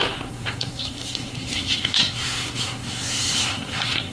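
Sheets of cardstock being slid and shifted by hand across a cutting mat: paper rustling and scraping, with a few sharp ticks, the loudest near the start and about two seconds in.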